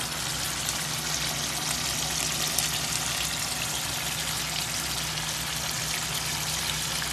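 Pork baby back rib and boiled egg adobo simmering in a pan, the dark sauce bubbling with a steady fine crackle over a low steady hum.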